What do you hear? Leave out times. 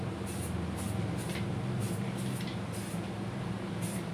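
2K aerosol spray can hissing in short, repeated bursts as clear lacquer is sprayed onto a cast-aluminium intake manifold, over a steady low hum.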